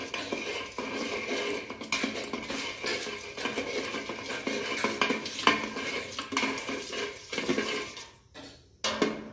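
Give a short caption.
Metal kulfi moulds clattering and knocking against a stainless-steel bucket, with ringing metallic scrapes. The moulds are being worked in a bucket of water to loosen the frozen kulfi.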